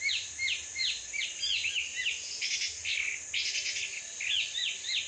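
Tepus babblers calling: a fast, unbroken string of short, high chirps, each sliding downward, several a second. It is the sound of a flock answering the lure call and gathering in.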